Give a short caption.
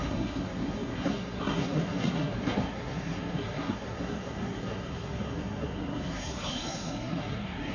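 Night Riviera sleeper's Mark 3 coaches rolling out over the rail joints, wheels clicking and rumbling, the sound fading steadily as the train draws away.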